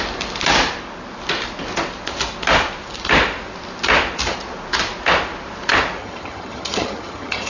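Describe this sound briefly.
A cat clawing a scratching post: a run of short scratching strokes that come irregularly, often in quick clusters.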